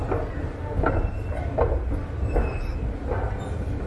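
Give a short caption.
Metro station escalator running: a steady low rumble and a faint high whine.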